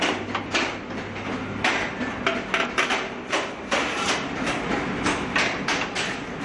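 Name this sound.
sheet metal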